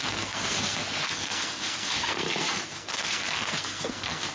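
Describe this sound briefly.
Bagged fish being unpacked: plastic fish bags crinkling and water sloshing.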